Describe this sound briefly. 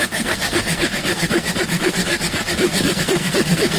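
Hand saw cutting through a sapling at its base.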